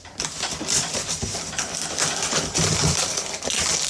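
Cardboard box flaps being pulled open and handled: rustling and scraping of cardboard with small clicks and one sharp crack about a second in.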